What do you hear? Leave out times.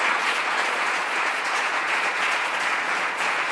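Audience applause.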